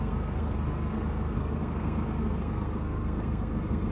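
Steady low mechanical hum under an even background hiss, with no distinct events.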